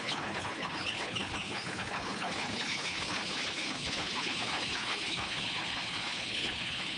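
Tata Hitachi hydraulic excavator running close by: a steady hissing din with a rapid, uneven clatter of metal parts over the diesel engine.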